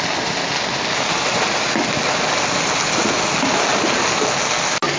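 Green salsa sizzling and boiling as it is poured into a hot frying pan of chicharrón prensado in a little oil: a steady, even hiss with a couple of light clicks.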